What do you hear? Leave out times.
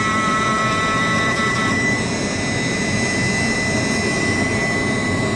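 Small handheld electric rotary tool (micro-motor handpiece with a fine bit) running with a steady high whine as it smooths a cured epoxy putty part.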